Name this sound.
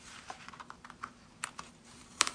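cardboard box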